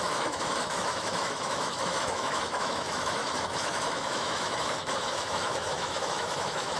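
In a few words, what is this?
muck spreader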